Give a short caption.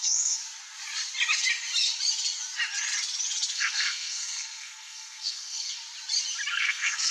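Birds squawking in repeated short, harsh calls throughout.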